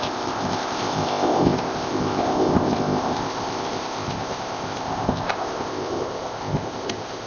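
Boeing CH-47 Chinook tandem-rotor helicopters flying by: a steady, deep rotor and engine noise that swells and eases slightly.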